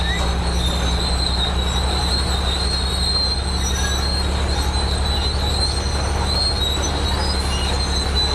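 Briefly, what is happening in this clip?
Crawler bulldozer's diesel engine running steadily under load, with a continuous high squeal and clatter from its steel tracks.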